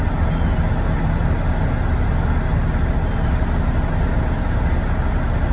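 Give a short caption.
A steady low rumble with no breaks, and a few faint short high chirps scattered through it.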